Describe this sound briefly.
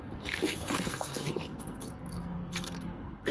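Crunching and rustling of dry soil and powdered cow dung being worked by hand in a plastic grow bag, in a few short bursts.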